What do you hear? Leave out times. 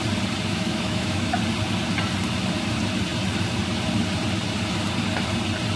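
Steady sizzling hiss from a hot pan of egg fried rice.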